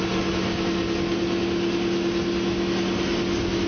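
Suzuki 150 HP outboard running at high speed on a planing deck boat, holding one steady engine note, with rushing wind and water.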